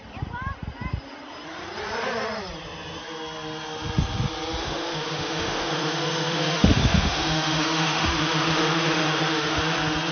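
Quadcopter's electric motors and propellers buzzing in flight. About two seconds in the pitch rises and falls, and the sound grows steadily louder as the craft comes down close. A few low thumps are heard along the way.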